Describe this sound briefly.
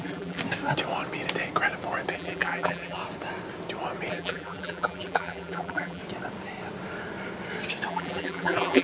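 Hushed whispered conversation between two men, faint, with small scattered clicks.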